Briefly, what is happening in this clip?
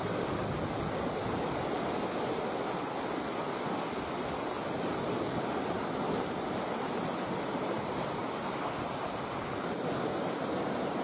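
Steady rushing of sea surf and wind on the shore.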